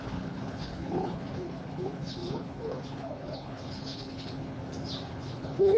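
Baby macaque giving short, rising squeaks while sucking milk from a bottle, then a louder call with a falling end near the end.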